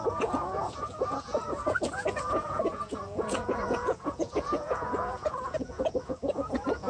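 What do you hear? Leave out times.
A flock of free-range chickens, hens and roosters, clucking and calling over one another.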